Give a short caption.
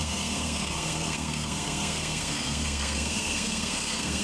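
KIMO 20V cordless drill driver in drill mode boring a 40 mm hole in wood with a Forstner bit: a steady motor whine that wavers as the drill is deliberately wobbled so the bit cuts at points.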